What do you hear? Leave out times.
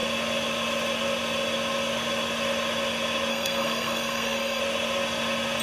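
Homemade tool grinder running with a 100 mm, 180-grit diamond cup wheel, grinding the cutting edges of a countersink held in a collet: a steady motor hum with a whine.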